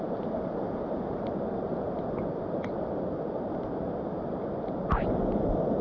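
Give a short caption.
Mountain stream rushing in white water down a cascade over granite slabs: a steady, unbroken rush.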